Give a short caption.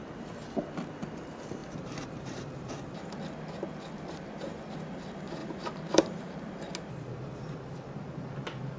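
Scattered sharp clicks and short scrapes of a screwdriver and small metal parts being handled as a rusty airsoft gun is taken apart.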